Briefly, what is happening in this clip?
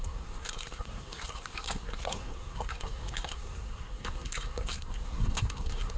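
Shallow river water splashing and sloshing as a hand-held cross of green sticks lashed with sisal rope is dunked and swished about to soak the lashing, with small sharp splashes at irregular moments.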